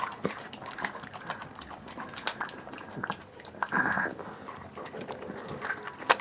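Slurping and lip-smacking mouth noises as people drink melted ice cream from small cups, with many scattered sharp clicks and a short louder slurp about four seconds in.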